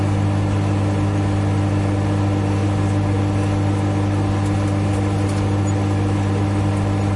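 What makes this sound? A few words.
microwave oven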